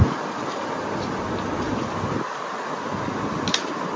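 White cardboard watch-box packaging being handled: a few dull bumps at the start and a short click about three and a half seconds in, over a steady background hiss.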